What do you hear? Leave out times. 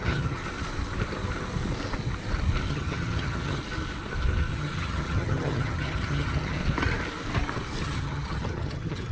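Wind buffeting the microphone of a camera on a mountain bike riding fast down a dirt singletrack, with the tyres rolling over the dirt and the bike rattling over bumps; the rumble swells and eases as the speed changes.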